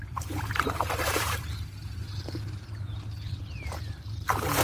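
Hooked carp splashing at the water's surface as it is drawn in, in two bursts, about a second in and again near the end, over a steady low hum.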